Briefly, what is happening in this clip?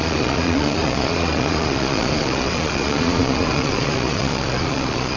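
Kawasaki R62 subway train arriving at a station.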